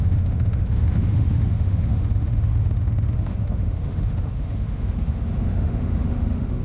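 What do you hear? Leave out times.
Harley-Davidson V-twin motorcycle engine running at idle with a steady, deep exhaust note.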